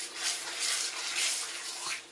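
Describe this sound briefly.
A metal spoon stirring and scraping chicken pieces around a pan of sizzling oil and spices, in irregular strokes over a steady frying hiss; the pan is on high heat.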